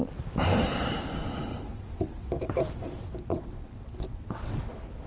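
A short rustle, then scattered light metallic clicks and taps of a small screwdriver working on the metal action of an FX Wildcat air rifle while the magazine lever spring is being removed.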